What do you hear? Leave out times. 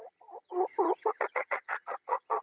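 Wild turkey gobbling in three long runs of rapid, evenly spaced rattling notes.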